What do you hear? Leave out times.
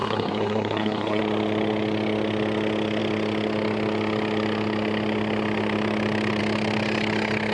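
MD 500-series light turbine helicopter flying low overhead: a steady rotor and engine drone with a held low hum, growing a little louder as it comes closer.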